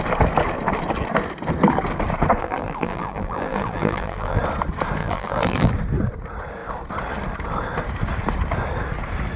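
Mountain bike rattling and clattering down a rocky, root-strewn forest trail, with tyres crunching over stones and rushing wind noise. There is a hard knock from a big impact about five and a half seconds in.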